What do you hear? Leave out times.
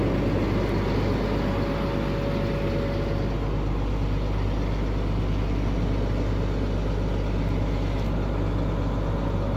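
Tow truck engine idling steadily.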